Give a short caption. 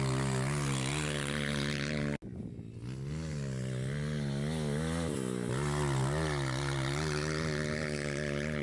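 Dirt bike engine running hard, its pitch wavering up and down with the throttle as the bike is ridden through corners.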